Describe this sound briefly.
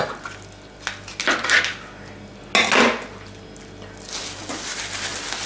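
Kitchen knife cutting raw chicken on a plastic cutting board, with scattered knocks of the blade and pieces on the board. In the later part a clear plastic bag crinkles and rustles as it is opened.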